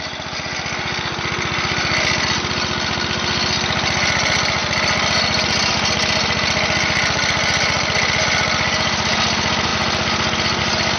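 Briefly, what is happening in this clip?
Speedex garden tractor's 10 hp Briggs & Stratton engine running steadily, just after a cold start on starting fluid.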